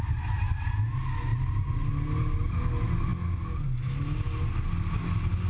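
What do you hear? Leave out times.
Drift car's engine running hard under throttle, its pitch rising and falling again and again as the driver revs through the run.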